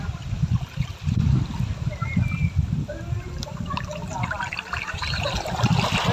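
Small waves lapping and trickling at the edge of calm, shallow sea water on a sandy shore, coming and going irregularly.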